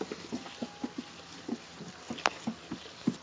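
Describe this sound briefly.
Goats feeding from plastic troughs of chopped green fodder.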